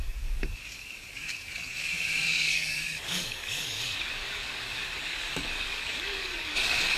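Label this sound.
river rapids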